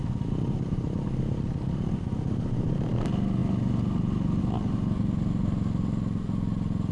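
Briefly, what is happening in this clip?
Kawasaki KLX D-Tracker's single-cylinder four-stroke engine running under throttle, heard close up from the rider's helmet.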